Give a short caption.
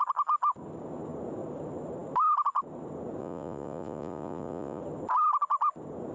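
Zebra dove (perkutut) lure call.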